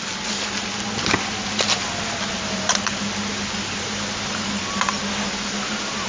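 Rolleiflex twin-lens reflex camera being handled on its tripod, giving a series of short, sharp mechanical clicks as its parts are worked: a few single clicks, a close pair about two and a half seconds in, and the loudest about four and a half seconds in.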